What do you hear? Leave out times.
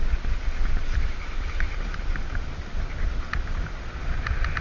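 Riding a mountain bike: wind rumbling on the camera microphone over the rolling noise of tyres on a dirt and paved path, with scattered light clicks and rattles.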